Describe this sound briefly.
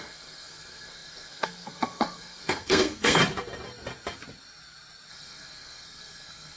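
Metal pot lid and slotted spoon clinking and clattering against an aluminium cooking pot: a few light clinks, one of them ringing briefly.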